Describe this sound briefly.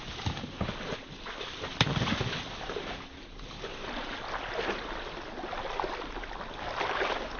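People wading and pushing through reeds and brush in a marsh: rustling stems, footsteps and water sloshing, with a few sharp knocks.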